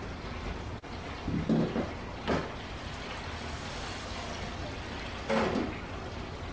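Countertop electric deep fryer: its metal lid and wire frying basket clunk twice as the basket is lifted, and the hot oil sizzles louder for about a second while the basket is up. A final clunk near the end as the lid goes back down, over a steady low hiss of frying oil.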